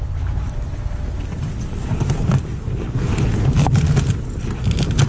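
Wind buffeting the microphone as a steady low rumble, with scattered small clicks and rustles, more of them in the second half.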